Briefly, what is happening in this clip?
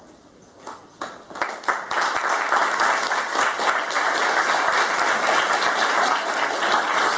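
Audience applauding.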